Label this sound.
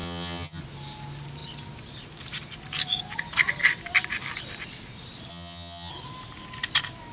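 animal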